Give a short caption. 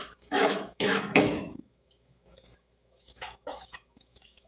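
Kitchen clatter while cooking.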